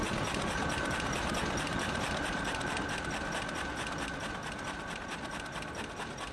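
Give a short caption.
Matchstick splint-making machine running with a fast, even clatter as wooden splints pour out.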